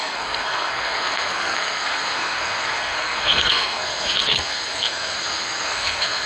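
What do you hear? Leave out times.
An ocelot nosing and rubbing against a trail camera.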